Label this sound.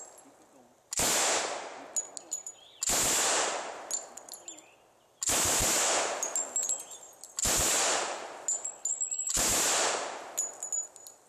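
submachine gun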